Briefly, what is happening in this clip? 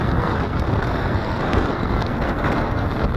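Wind rushing over the microphone of a helmet-mounted camera on a moving bicycle: a loud, steady rumbling noise.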